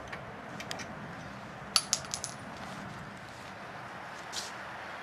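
A quick cluster of about four sharp metallic clinks with a brief ring about one and a half seconds in. A few lighter clicks come before it, and one more comes near the end.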